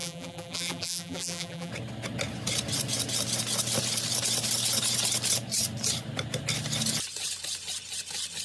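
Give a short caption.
Wire whisk stirring dry cake ingredients in a plastic mixing bowl: a fast, continuous scratching of the wires through the powder and against the bowl, over a steady low hum.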